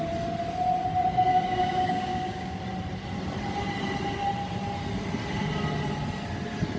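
Two coupled Class 377 Electrostar electric multiple units pulling away, their traction motors giving a whine that rises slowly in pitch as the train picks up speed, then levels off. A steady low rumble of wheels on rail runs underneath as the coaches roll past.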